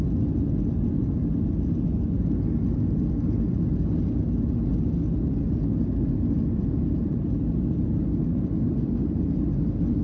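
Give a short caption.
Cabin noise in a Boeing 737-800 on its take-off roll: the CFM56-7B engines and the wheels on the runway make a loud, steady low rumble.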